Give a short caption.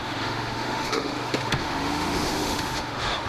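Royal Enfield Himalayan 450's single-cylinder engine working in low gear on a rough trail, its revs rising and falling as the throttle is blipped, with a few sharp knocks along the way.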